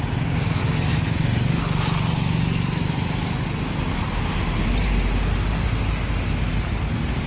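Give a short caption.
Road traffic.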